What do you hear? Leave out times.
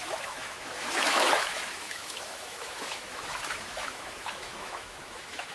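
Small waves of a calm sea washing in on the shore, each a soft hiss that swells and fades.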